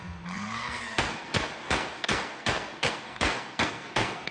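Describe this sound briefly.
A first-generation Renault Clio's engine being revved hard in repeated blips.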